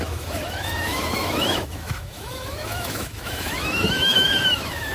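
Electric motor of a 1/10-scale RC rock crawler whining under throttle as it is given power to climb. The whine rises in pitch over the first two seconds and cuts off, then rises again, holds and dips near the end.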